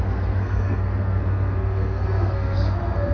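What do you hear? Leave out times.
E235-1000 series electric train heard from the front cab, a steady low hum over a rumble with no change in level.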